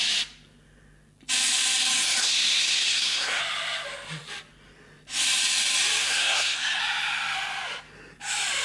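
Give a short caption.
Soprano saxophone played with breath alone: airy, unpitched air tones blown through the horn in four long gusts with short gaps between.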